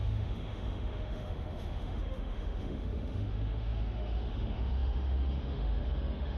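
Steady, loud low rumble of traffic, with a faint high whine rising and falling in the middle.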